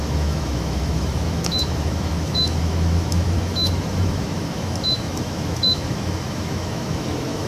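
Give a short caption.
The touch panel of a Canon imageRUNNER ADVANCE C2220i copier beeps: a short, high beep confirms each stylus press on a screen button.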